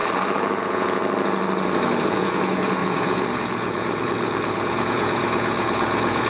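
Pickup truck engine with a loud aftermarket exhaust idling steadily, right after catching on a cold start. It is pretty loud.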